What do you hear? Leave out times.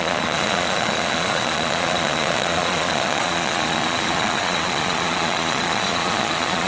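Two Finnish Dv12 diesel-hydraulic locomotives coupled together, their engines running with a steady drone as they move off along the yard tracks.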